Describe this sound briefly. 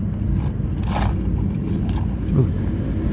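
A steady low motor hum.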